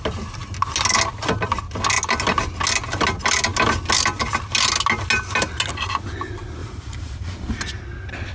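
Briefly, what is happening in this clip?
Hand ratchet clicking in quick runs as a 10 mm socket on an extension backs out bolts under a steering column.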